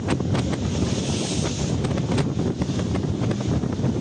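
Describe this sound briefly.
Strong wind buffeting the microphone on the deck of a passenger ship at sea, with irregular gusty thumps over the ship's steady low rumble.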